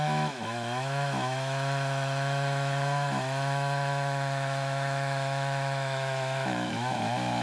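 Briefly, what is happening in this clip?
Small two-stroke chainsaw running at high throttle, cutting through a felled tree trunk, its pitch wavering as the chain bites.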